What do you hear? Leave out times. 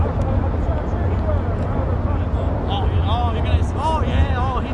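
Outdoor ambience on a soccer pitch: faint voices of players calling to one another over a steady low rumble, with scattered short sharp clicks.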